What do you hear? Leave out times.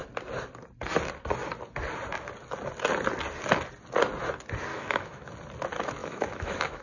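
Dry crumbled bar soap crunching and crackling as hands squeeze and rake through a pile of chips and powder.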